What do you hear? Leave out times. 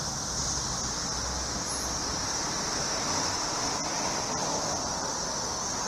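A steady high-pitched drone of a periodical cicada chorus, with traffic noise underneath.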